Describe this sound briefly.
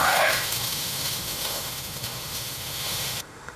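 Pancake batter sizzling on a hot buttered griddle.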